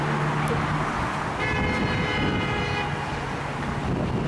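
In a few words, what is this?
traffic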